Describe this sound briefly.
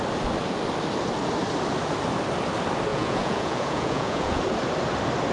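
Steady rushing of a small creek's flowing water.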